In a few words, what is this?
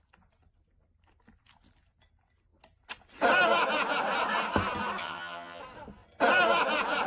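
eating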